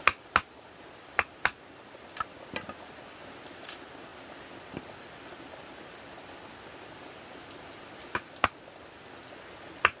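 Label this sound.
chisel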